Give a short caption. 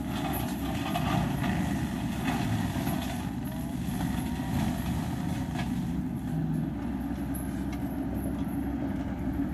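Wacker Neuson ET65 mini excavator's diesel engine running under load, driving a hydraulic forestry mulcher whose spinning rotor shreds shrubs and branches.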